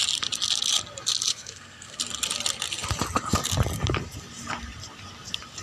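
Crinkling and rustling of plastic packaging with scattered small clicks, and a few dull knocks about halfway through as a benjo and its case are handled.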